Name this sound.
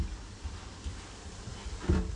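ratchet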